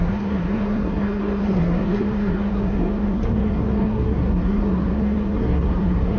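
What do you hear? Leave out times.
Off-road vehicle's engine and drivetrain running steadily at low trail speed, with a constant hum and an uneven low rumble.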